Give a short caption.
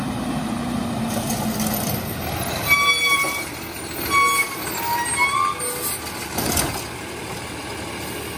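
Diesel engine of a Kenworth garbage truck with a Curbtender automated side-loader body running steadily as the truck works its route and the hydraulic arm lifts a cart.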